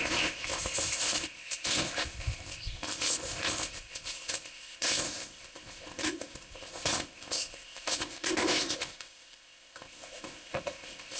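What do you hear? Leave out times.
Dry bamboo slats and woven bamboo panels being handled and moved: irregular knocks, clatters and rustling.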